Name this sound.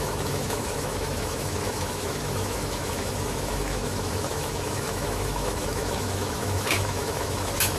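stirring spoon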